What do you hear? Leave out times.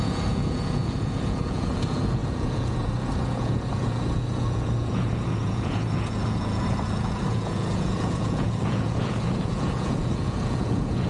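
Ducati DesertX's 937 cc L-twin engine running steadily at an easy cruise on a gravel road. It sits under a constant rush of wind and road noise, with a steady low hum and no revving or gear changes.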